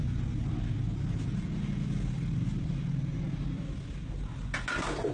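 A steady low rumbling hum, with a short, sudden, loud burst about four and a half seconds in.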